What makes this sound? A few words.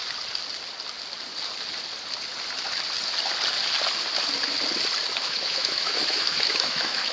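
river water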